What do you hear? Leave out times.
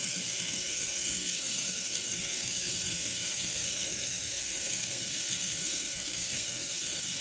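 Tap water running steadily into a stainless steel sink, splashing onto a paintbrush held in the stream and into a shallow pool of water.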